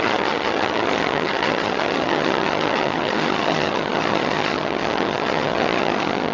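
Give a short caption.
R160A New York City subway train running out of an elevated station.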